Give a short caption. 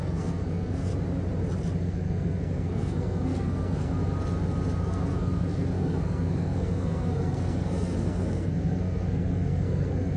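Steady low mechanical rumble of shipboard machinery while a lifeboat is lowered on its davit winch.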